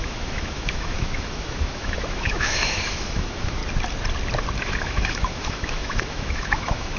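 Small sea waves lapping and sloshing against a camera held at the water's surface, with scattered small splashes and a brief hissing wash of water about two and a half seconds in.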